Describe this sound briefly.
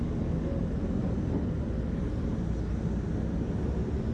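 Sport motorcycle engine running steadily beneath an on-board microphone at low city speed.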